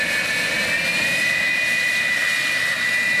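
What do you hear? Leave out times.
Cartridge start of an F-4F Phantom II's General Electric J79 turbojet.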